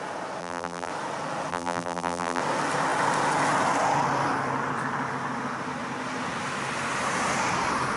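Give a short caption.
Road traffic passing close by: cars go by one after another, each swelling and fading with tyre noise.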